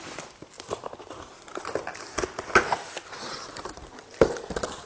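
A cardboard shipping box being opened by hand, with the tape tearing, the flaps pulled back and the plastic bags of chimney-brush parts inside crinkling. It comes as irregular rustling with scattered clicks and two sharper knocks, the first about three seconds in and the second a little over four seconds in.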